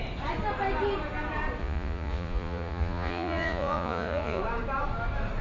聚葉里, Zhongshan District - In the Street
Walking through the small streets, Binaural recordings, Zoom H4n+ Soundman OKM II